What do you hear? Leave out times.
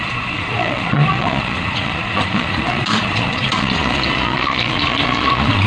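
Bite-size battered chicken pieces deep-frying in hot oil: a steady sizzle full of crackling pops.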